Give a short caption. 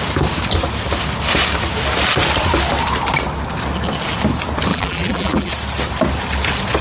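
Goats clambering on upturned hard plastic tubs: irregular sharp knocks and taps of hooves.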